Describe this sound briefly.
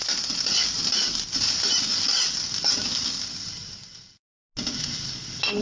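Garlic cloves sizzling in hot oil in a steel wok while a metal spatula stirs and scrapes them, with many sharp clicks of the spatula against the pan.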